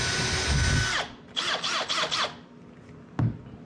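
Cordless drill running at full speed while drilling through the mount plate into the boat's fiberglass deck, then released about a second in so its whine winds down, followed by several short trigger bursts that rise and fall in pitch. A single click near the end.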